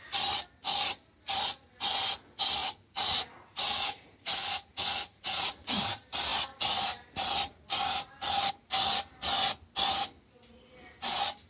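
Kilz aerosol primer can spraying in short hissing bursts, about two a second, with a pause about ten seconds in; each burst carries a faint whistle. The primer is being sprayed back and forth in quick passes to feather it over a ceiling stain.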